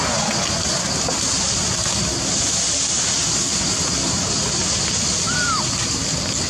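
Outdoor forest ambience: a steady hiss with a few faint clicks and one short squeak about five and a half seconds in.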